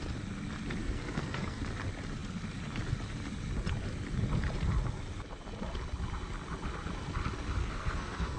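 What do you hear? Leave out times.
Wind buffeting the microphone over the rolling noise of a mountain bike's tyres on a dirt trail, with scattered light clicks and rattles from the bike.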